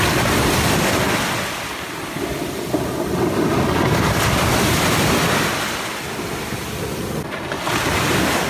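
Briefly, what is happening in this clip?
Small ocean waves breaking and washing up onto the beach.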